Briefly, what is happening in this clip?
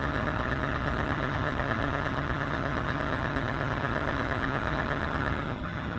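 Scania R580's V8 diesel engine idling with a steady drone.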